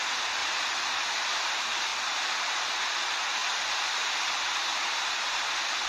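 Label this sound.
waterfall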